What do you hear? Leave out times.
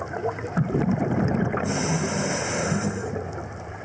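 Underwater sound recorded on a scuba dive.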